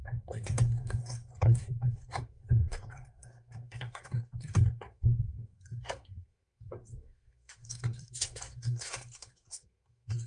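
A cardboard trading-card hobby box being torn open and its foil card packs handled, with irregular tearing, crinkling and clicking and dull knocks on the table. The handling goes quieter for a moment past the middle, then picks up again.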